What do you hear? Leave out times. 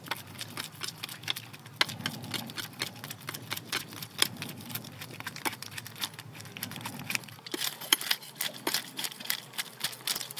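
Knife blade scraping the scales off a carp.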